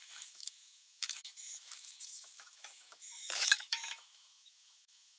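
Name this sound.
pouring water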